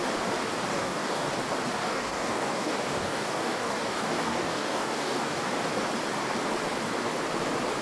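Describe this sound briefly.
Steady rain falling on forest leaves: an even, unbroken hiss.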